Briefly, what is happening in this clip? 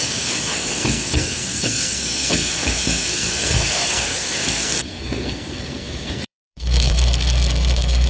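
Stick (arc) welding on steel pipe.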